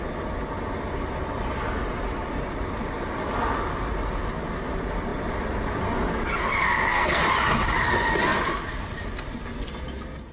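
Steady engine and road rumble of a moving car, recorded by its dashcam. About six and a half seconds in, a louder, higher-pitched screech, like tyres skidding, rises for about two seconds and fades.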